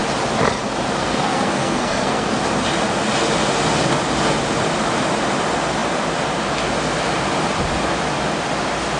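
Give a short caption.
Ocean surf breaking on the beach, heard as a steady wash of noise.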